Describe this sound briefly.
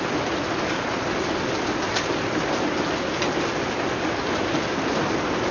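Steady hiss of rain falling.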